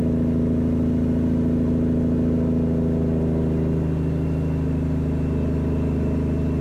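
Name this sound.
truck engine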